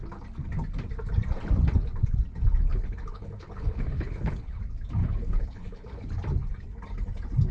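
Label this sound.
water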